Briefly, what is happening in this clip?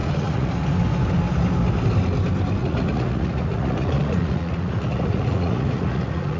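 Type 74 tanks driving past one after another, their diesel engines running and their steel tracks clattering on the road surface.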